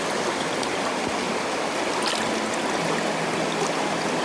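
Shallow river water rushing and trickling steadily around a landing net held in the current. A short sharp splash comes about two seconds in, and a faint low steady hum joins in the last second and a half.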